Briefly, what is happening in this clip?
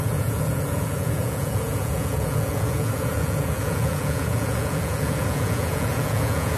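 Gas furnace of a 2006 American Standard Freedom 80 running its heat cycle: a steady low rumble from the draft inducer motor and five lit gas burners.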